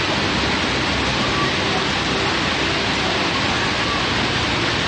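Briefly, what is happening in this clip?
Torrential rain pouring down and floodwater rushing along a flooded street: a loud, steady rush of water.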